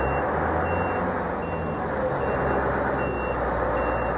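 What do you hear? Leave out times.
Moxy MT40 articulated dump truck's diesel engine running.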